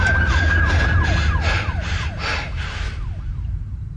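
A siren sounding, a long held wail with a quick falling warble repeating about three times a second, fading away by about three seconds in over a low steady rumble.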